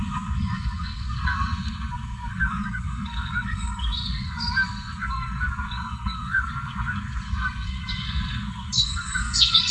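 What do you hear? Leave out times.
A mixed chorus of birds calling and singing over a steady low rumble.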